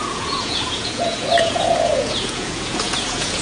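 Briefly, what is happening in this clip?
Birds calling.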